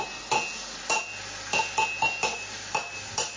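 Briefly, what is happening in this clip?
About a dozen sharp, irregular taps, each with a short ring: a kitchen utensil knocking against a ceramic mug while an orange is being zested.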